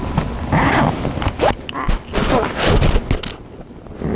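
Fabric rustling and a few sharp knocks as a zebra-print backpack is handled.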